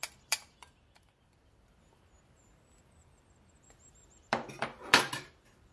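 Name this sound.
spoon and bowl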